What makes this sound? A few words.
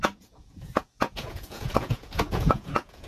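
wood chopping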